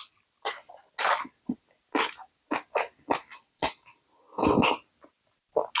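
Close-miked chewing of sushi: quick, irregular wet mouth smacks and clicks. About four and a half seconds in comes a longer sip from a cup of instant soup, followed by more chewing clicks.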